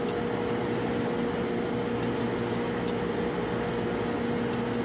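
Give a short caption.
Steady drone of running machinery with a constant mid-pitched hum, unchanging throughout, and a few faint ticks.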